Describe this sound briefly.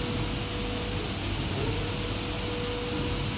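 Flatbed printer running.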